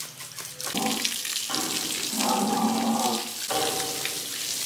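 Water spraying from a hose onto a bull and the brick floor of its pen. The hiss comes in surges, starting about a second in and loudest in the middle, then easing off near the end.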